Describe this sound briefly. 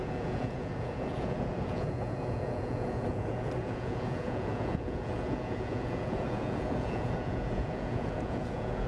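CSX double-stack intermodal freight train rolling past, a steady, continuous sound of its wheels on the rails.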